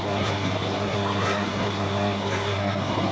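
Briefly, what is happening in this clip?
Steady mechanical hum with a hiss, unchanging throughout, with a few faint clicks.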